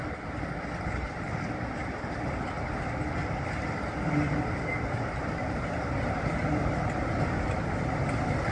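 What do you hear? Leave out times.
Diesel locomotive hauling a passenger train.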